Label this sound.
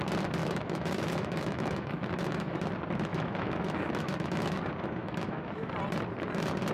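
fireworks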